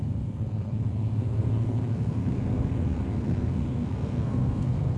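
Car engines in a convoy of street machines driving past close by: a loud, steady low drone.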